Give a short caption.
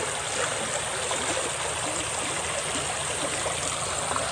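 Small, shallow stream running fast over riffles, a steady rushing of water.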